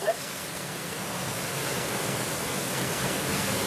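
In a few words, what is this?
wind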